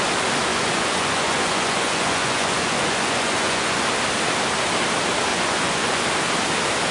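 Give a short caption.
Small river waterfall and rapids: a steady, even rush of water spilling over rocks.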